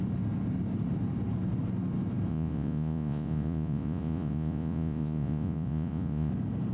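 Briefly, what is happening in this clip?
Steady, loud cabin drone of an Airbus A350-900 in flight: the Rolls-Royce Trent XWB turbofans and the airflow around the fuselage, heard from a window seat, even and unchanging throughout.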